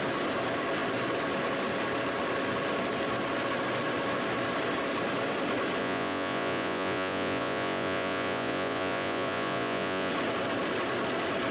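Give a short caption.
Large Monarch engine lathe running steadily under power with a pulley spinning in its chuck: a constant mechanical drone with a few held tones from the motor and gear drive.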